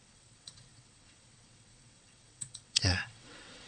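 A few faint, sharp clicks at a computer in a quiet room, then a man says a short '예' about three seconds in.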